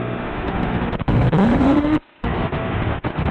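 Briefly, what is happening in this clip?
FPV quadcopter's Brotherhobby 2205 1750KV brushless motors and propellers whining, the pitch rising and falling over and over with the throttle. The sound briefly drops away several times.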